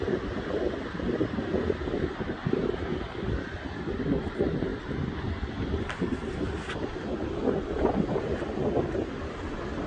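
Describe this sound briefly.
Wind buffeting the phone's microphone in uneven gusts.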